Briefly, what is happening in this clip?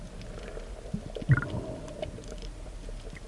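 Underwater sound picked up through an action camera's waterproof housing: a muffled low rumble of moving water with a faint steady hum and scattered clicks and knocks.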